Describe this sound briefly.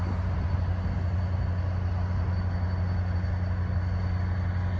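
EMD GP30 diesel locomotive's turbocharged 16-cylinder EMD 567 engine running under load with a steady low drone as it moves a string of passenger cars.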